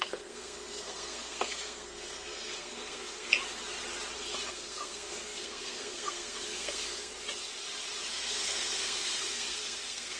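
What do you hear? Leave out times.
Ground chicken sizzling in a nonstick frying pan while a wooden spoon stirs and scrapes through it, with scattered sharp clicks of the spoon against the pan.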